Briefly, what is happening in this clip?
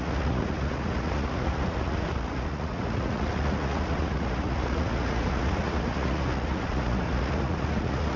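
Steady drone of a single-engine propeller airplane in flight, a low engine and propeller hum under wind rushing over the outside-mounted microphone.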